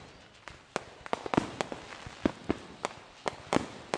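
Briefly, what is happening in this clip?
Fireworks going off in a continuous barrage: many bangs and crackling pops in quick succession.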